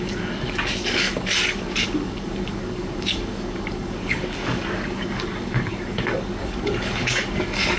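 Boiled head-on shrimp being peeled by hand: small, irregular crackles and wet snaps of shell and heads coming off, with some mouth sounds of sucking and chewing.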